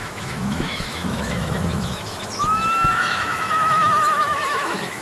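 A horse whinnying once, about two and a half seconds in, a quavering call lasting about two seconds.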